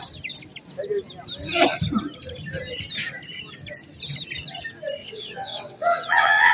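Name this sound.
chicken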